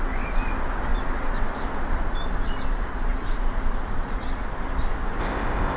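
Wind buffeting the microphone with a steady low rumble, while small birds chirp faintly a few times.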